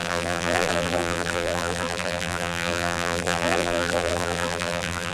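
A small stream trickling and running, with faint rising-and-falling tones that come and go now and then.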